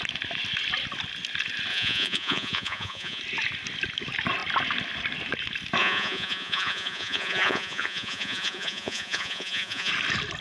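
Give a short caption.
Underwater sound heard by a swimmer's submerged camera: a steady wash of water noise scattered with many small crackling clicks.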